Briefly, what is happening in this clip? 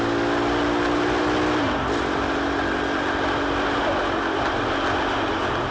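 Honda C70 with a racing-tuned, bored-up 120cc four-stroke single-cylinder engine, ridden hard and very loud.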